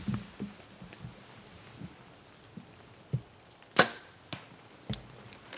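A compound bow being shot: one sharp, loud snap of the string and limbs at release about four seconds in, followed about a second later by a fainter click.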